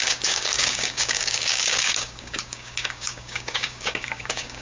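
Plastic packaging crinkling and rustling as it is handled, for about two seconds, then a few faint light taps.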